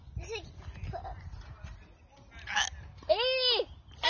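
A girl's voice without clear words: a short vocal sound about half a second in, then a louder drawn-out exclamation near the end that rises and falls in pitch. A low rumble runs underneath.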